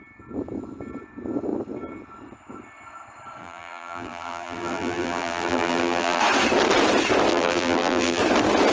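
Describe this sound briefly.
An EP09 electric locomotive hauling an Intercity express passenger train passes through the station at speed.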